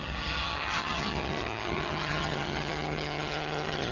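Hangar 9 Saratoga radio-controlled model plane's engine and propeller droning in flight, the pitch drifting slowly up and down as it flies past.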